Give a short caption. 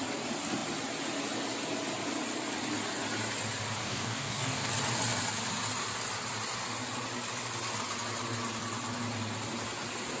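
O-gauge model trains running on three-rail track: a steady rumble and whir of the locomotive motors and wheels on the metal rails.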